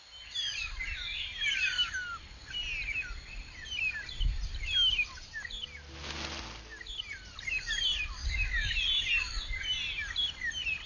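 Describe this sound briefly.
Many birds chirping together in a dense chorus of short, quick, downward-sliding chirps, with a faint steady high tone underneath.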